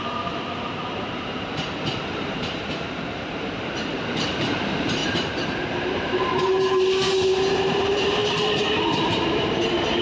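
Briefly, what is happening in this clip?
JR East 255 series electric limited-express train pulling out and gathering speed, its motor whine sliding upward in pitch.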